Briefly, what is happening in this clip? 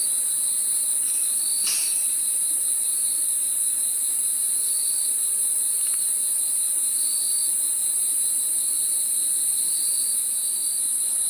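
Crickets chirping steadily: a continuous high trill.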